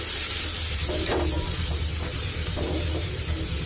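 Spatula stirring and scraping a frying masala of shallots, tomato, dried red chillies and spice powder in a metal kadai, several scraping strokes over a steady sizzle.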